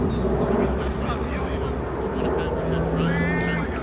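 Distant players shouting and calling to each other during a soccer game, over a steady low rumble. A higher shout stands out near the end.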